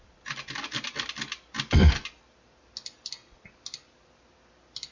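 Typing on a computer keyboard: a quick run of key presses, then one loud thump about two seconds in, followed by a few scattered single clicks.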